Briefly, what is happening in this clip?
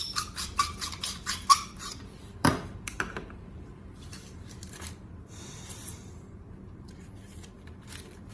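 Small hand-work sounds on a taken-apart LED bulb.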